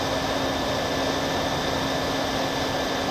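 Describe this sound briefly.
Twin-engine FPV model airplane's motors and propellers droning in flight, with a steady whine over wind rush.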